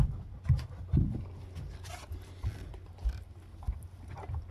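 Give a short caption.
Stiletto-heeled patent pumps stepping on carpet.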